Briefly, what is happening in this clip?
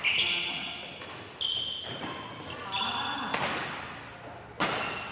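A fast badminton doubles rally.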